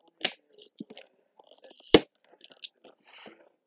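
Packaging of a boxed anime figure being handled and opened by hand: scattered crinkles and clicks, with a sharp snap about two seconds in.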